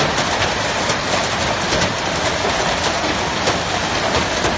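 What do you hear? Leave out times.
Heavy hail falling: a loud, steady clatter of countless hailstones striking the ground.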